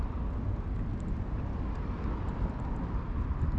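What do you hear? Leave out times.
Steady wind rumble on the microphone and rolling road noise from a bicycle riding along a paved street, with faint high ticks now and then.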